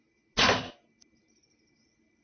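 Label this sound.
bow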